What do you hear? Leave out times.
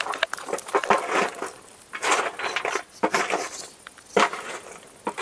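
Irregular handling clatter: sharp knocks and clinks, a few of them loud, with short scraping rustles between them, as of utensils and dishes being moved about.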